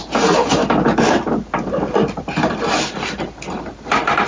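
Plastic and cardboard scraping, rubbing and clicking in irregular bursts as an L.O.L. Surprise! Glamper plastic toy camper is handled and a cardboard packaging insert is worked loose inside it.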